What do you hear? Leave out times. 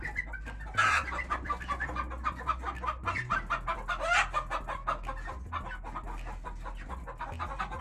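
Chickens clucking steadily, with four short, loud calls from the flock standing out over the chatter.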